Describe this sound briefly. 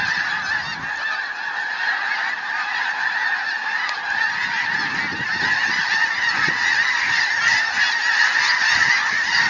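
A large flock of snow geese calling all at once in a dense, unbroken chorus of honks.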